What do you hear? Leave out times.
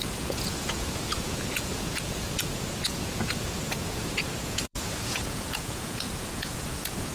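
A person chewing and eating chicken heart.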